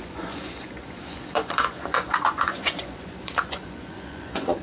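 Diamond painting drill pen tapping resin drills onto the canvas: about ten light, sharp clicks in small clusters, with quiet gaps between.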